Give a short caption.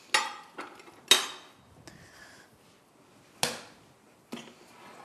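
Kitchen clatter: a handful of separate sharp knocks and clinks of dishes or utensils, spaced irregularly.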